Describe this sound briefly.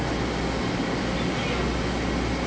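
Twelve-car EMU3000 electric express train pulling out of the platform.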